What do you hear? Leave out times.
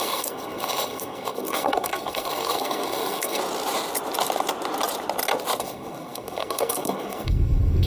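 Plastic feed buckets and their wire bail handles being handled on a hanging scale hook.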